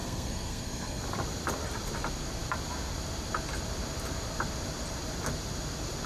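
Scattered light metallic clicks and taps of hand tools working a nut onto a threaded axle, irregular and a second or so apart, the sharpest about two and a half seconds in.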